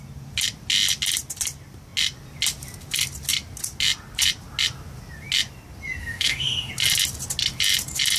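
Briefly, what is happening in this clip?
A cicada giving short, harsh buzzing bursts over and over, in irregular clusters, as a puppy paws and mouths it: the insect's distress call. A bird chirps faintly now and then.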